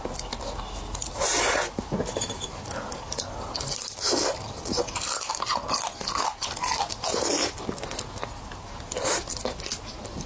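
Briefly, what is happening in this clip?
A person eating raw marinated seafood: wet sucking and smacking with crunchy bites and chewing, in irregular bursts with short pauses between them.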